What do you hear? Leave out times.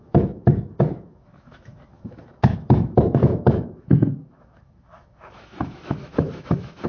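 A mallet knocking carpet tile down onto a stair tread and nosing, in runs of sharp blows.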